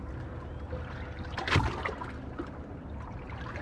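Water lapping against the hull of a small fishing boat drifting on calm sea, with one brief sharp knock about halfway through.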